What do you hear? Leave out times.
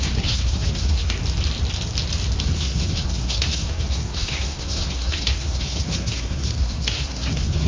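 Steady rain pattering.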